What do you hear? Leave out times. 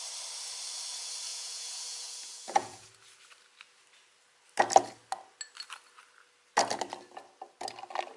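Ingredients going into a plastic food-processor bowl.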